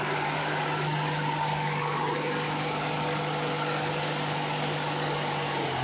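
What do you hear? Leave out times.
Old 4x4 truck's engine held at high revs as it pulls through deep mud.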